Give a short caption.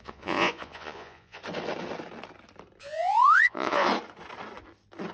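Slime being squeezed and squished by hand: an irregular run of wet, crackling squelches.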